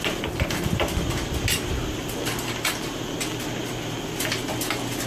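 Scattered small clicks and taps of a screwdriver and screws against a PC case's metal panel as the radiator's mounting screws are started but not yet tightened. Most of the clicks come in the first three seconds.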